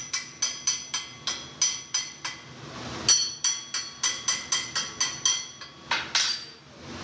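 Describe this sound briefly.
A small hand hammer tapping a steel workpiece clamped in a bench vise.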